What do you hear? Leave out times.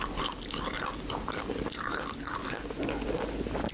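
Close-miked biting, crunching and chewing of spicy marinated raw crab: thin crab shell cracking between the teeth in dense, irregular crackles.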